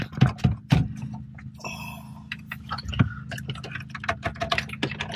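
Irregular clicks and taps of plastic connectors and the radio's metal case being handled as the antenna cable is worked out of the back of the pulled car radio, with a brief scrape about one and a half seconds in. The plug is stubborn and does not come free easily.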